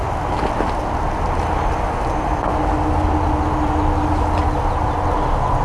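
Steady low outdoor background rumble with a faint constant hum. Two light knocks come through it, one just after the start and one about two and a half seconds in.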